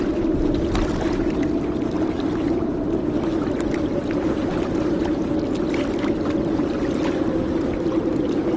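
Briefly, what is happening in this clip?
A steady low drone with a fainter tone above it that slowly wavers up and down, over a light wash of water noise.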